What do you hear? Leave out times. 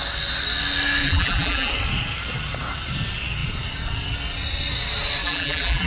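Wind buffeting the microphone in an uneven low rumble, with a faint hum from a small RC plane's electric motor and propeller passing overhead, and a thin steady high whine throughout.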